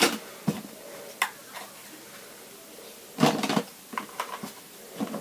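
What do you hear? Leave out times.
Rummaging through small toys and their carriers: bursts of clattering and rustling as things are picked up and moved.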